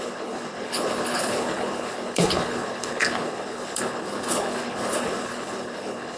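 Several sharp clicks from a computer mouse button, the loudest about two seconds in with a dull thump under it, over a faint steady electrical hum.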